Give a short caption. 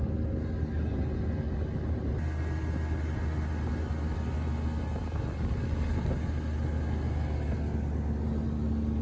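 A small boat's outboard motor running at a steady cruising speed.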